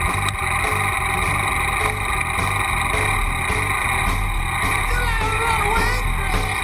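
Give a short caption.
Triumph motorcycle engine idling steadily.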